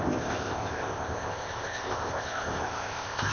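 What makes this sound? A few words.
ocean waves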